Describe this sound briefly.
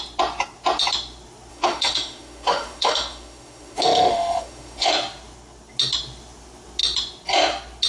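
Teenage Engineering PO-24 Office pocket drum machine playing a looped beat through a small portable speaker.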